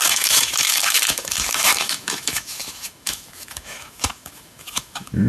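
Foil wrapper of a LEGO Ninjago trading-card booster pack being torn open and crinkled for about two seconds. Then faint clicks and rustles follow as the cards are slid out of the pack.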